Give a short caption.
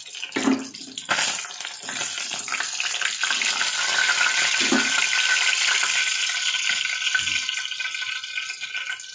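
Tulingan (bullet tuna) frying in hot oil in an aluminium wok, a steady sizzle. The wooden spatula and metal spoon knock against the pan a few times as the fish are turned and lifted out.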